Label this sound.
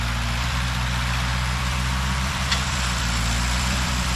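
tractor engine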